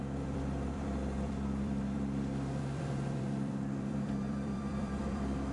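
Steady, even drone of the NASA P-3B's four turboprop engines, heard from inside the cabin: a low hum with a few constant pitches over a wash of noise.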